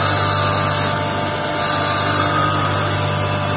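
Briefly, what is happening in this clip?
Electric motor humming steadily as it drives a lapidary wheel.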